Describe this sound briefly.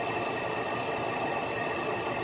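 Fishing boat's engine running steadily while the boat is under way, an even drone with a few constant high whining tones and no change in pace.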